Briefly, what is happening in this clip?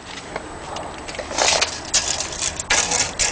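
Antique pendulum clock ticking.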